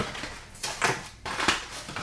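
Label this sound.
card pack wrapper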